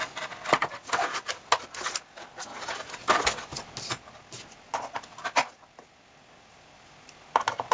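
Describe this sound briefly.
Irregular clicking, scraping and rattling of a metal spring battery contact being forced into its slot in a plastic battery compartment. The spring's base is too big for the slot, so it has to be worked in bit by bit.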